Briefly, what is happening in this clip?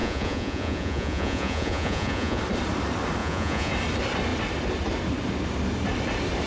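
Passenger train hauled by an electric locomotive rolling slowly past on the adjacent track.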